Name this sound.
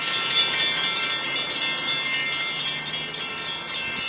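crossing bell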